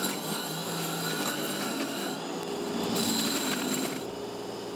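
Stihl RLA240 battery scarifier running as it is pushed across a Kikuyu lawn, its solid blades slicing through the grass runners: a steady motor hum with a thin high whine over it, a little louder for a second or so past the middle.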